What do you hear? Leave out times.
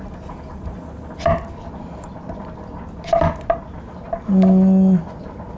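A knife cutting firm green mango on a cutting board.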